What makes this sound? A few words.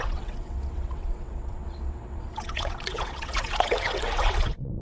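swimming pool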